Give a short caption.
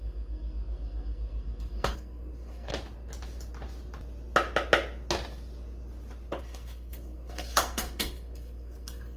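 Kitchen food-prep handling sounds: scattered knocks and taps of jars and plastic containers on the countertop.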